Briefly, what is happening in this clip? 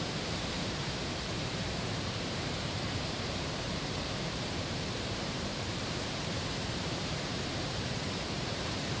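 The Great Falls of the Potomac River: whitewater pouring over rock ledges and through rapids, a loud, steady rush of water that does not change.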